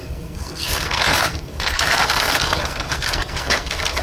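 Paper rustling as the pages of a spiral-bound notebook are handled and turned, in two bursts, the second longer.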